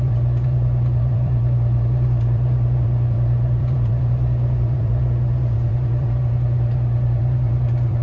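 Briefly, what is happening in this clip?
Volvo B9TL double-decker bus engine running steadily, a loud, even low hum heard from inside the upper deck.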